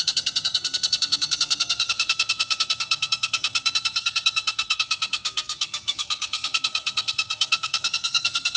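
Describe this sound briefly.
Oriental dollarbird (tengkek buto) giving its long cackling call, ngekek panjang: a rapid, unbroken stream of harsh pulses at a slightly wavering pitch.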